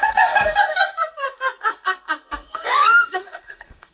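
A fit of loud, hearty laughter in quick pulses, falling in pitch over the first second or so. A second loud burst about three seconds in rises in pitch to a high squeal.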